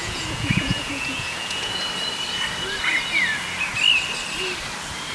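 Small birds chirping and calling in short rising and falling notes over steady outdoor background noise with a faint low hum.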